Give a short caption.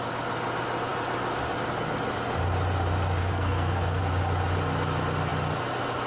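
Renault Laguna II's 2.0-litre F4R inline-four petrol engine idling steadily.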